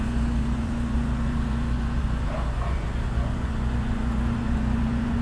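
Generator engine running with a steady roar: one constant hum that holds an even pitch and level.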